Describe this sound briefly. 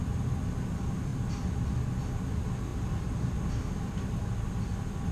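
Otis high-speed elevator car descending, heard from inside the cabin as a steady low rumble.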